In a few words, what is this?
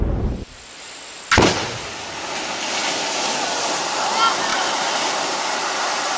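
underwater explosion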